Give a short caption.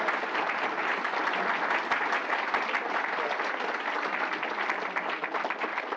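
Audience applauding, many hands clapping at once, steady and loud.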